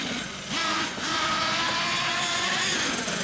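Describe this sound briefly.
Nitro RC monster truck's small two-stroke glow-fuel engine revving, its pitch rising and falling with the throttle.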